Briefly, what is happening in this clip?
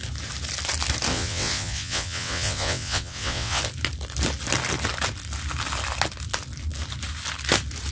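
Thin plastic bag crinkling and tearing as a vinyl toy figure is worked out of it.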